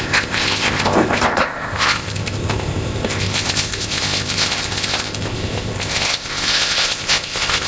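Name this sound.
sizzling pan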